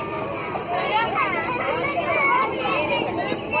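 A group of young children's voices chattering and calling over one another, with an adult's voice starting to speak near the end.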